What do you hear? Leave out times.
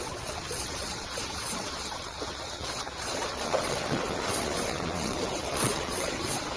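Seawater washing and sloshing steadily against a sea embankment.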